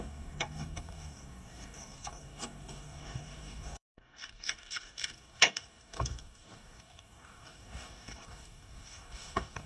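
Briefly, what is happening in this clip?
Scattered metallic clicks and knocks from hand tools on a car's underside, over a low steady hum.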